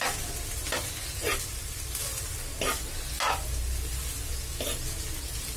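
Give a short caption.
A steel spoon stirring and tossing cooked rice and scrambled egg in a frying pan, scraping and knocking against the pan at irregular moments, over a faint steady sizzle of frying.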